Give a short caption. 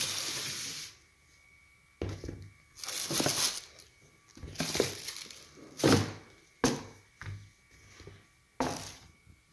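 Handling noise of sneakers being unboxed: a dozen or so separate bursts of rustling paper and cardboard and thunks as the shoes are lifted out and set down on a table.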